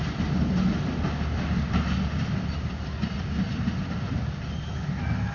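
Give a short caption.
Broad-gauge passenger train coaches rolling away over the rails, their wheels clattering along the track, the sound slowly fading as the train recedes.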